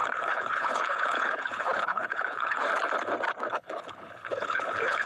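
Muffled underwater water noise picked up by a camera below the surface: a steady wash of sloshing and gurgling, dipping briefly about four seconds in.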